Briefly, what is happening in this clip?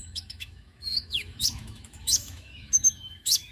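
Male kolibri ninja (konin) sunbird singing.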